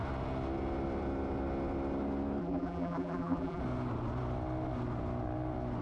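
Rally motorcycle engine running at a steady cruising speed on a dirt road, its note easing briefly about halfway through and then steadying again.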